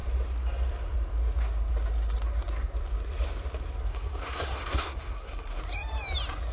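Newborn kitten giving one high, wavering mew about six seconds in, over soft rustling as the kittens shuffle at the nursing mother's belly.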